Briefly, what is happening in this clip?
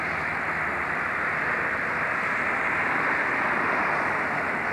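Steady vehicle noise: an even rush with a faint low engine hum underneath, holding level throughout.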